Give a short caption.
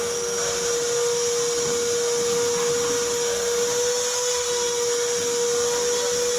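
A machine whining at one steady, unchanging pitch, with a hiss above it.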